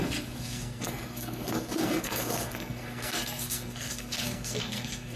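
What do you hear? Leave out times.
Handling noises: scattered light clicks and rustles, a few of them sharper, over a steady low hum.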